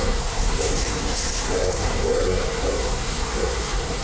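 A dog whining softly in a string of short, low moans, each rising and falling in pitch, about two a second: the dog 'talking' when asked to speak.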